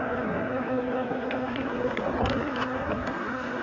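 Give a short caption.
Steady engine hum.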